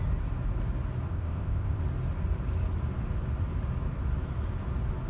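Steady low rumble of a moving vehicle heard from inside its cabin. A faint hiss joins it about five seconds in.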